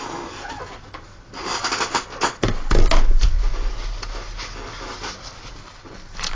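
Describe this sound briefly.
Sheets of watercolor paper being handled and moved about on a desk.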